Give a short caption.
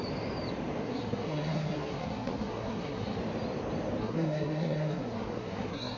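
Orange-and-white cat snoring in its sleep.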